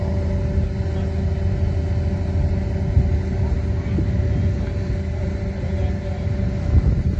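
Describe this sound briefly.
Heavy diesel machinery running steadily.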